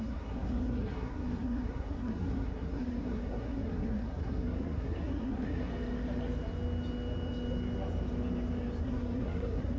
Quai du Platier, Paimpol, France - Passage écluse de Paimpol
Passage de l'écluse de Paimpol à bord d'un voilier, entrée au port. Enregistré avec un couple ORTF de Sennehiser MKH40 et une Sound Devices Mixpre3.
24 April 2022